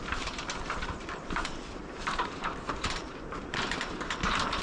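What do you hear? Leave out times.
Footsteps on the wooden plank deck of a suspension bridge.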